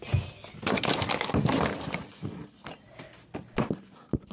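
Rustling and bumping from a hand-held phone being moved around, with two sharp knocks about half a second apart near the end.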